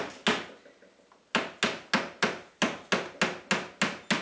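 Rubber mallet tapping a small wooden shim into a pinball cabinet: two taps, a pause of about a second, then a steady run of about three taps a second.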